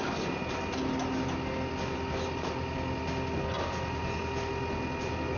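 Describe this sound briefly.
Rotary-plate packer of a garbage truck cycling: the rotating plate sweeps through the rear hopper with a steady mechanical whine over the low rumble of the truck's engine, with a few light knocks.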